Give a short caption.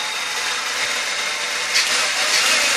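A 2000 Buick LeSabre's 3800 V6 engine running at idle with the hood open, a steady whine over a hiss.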